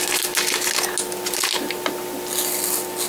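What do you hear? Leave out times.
Shiny plastic wrapper of a small chocolate wafer bar being torn open and crinkled by hand.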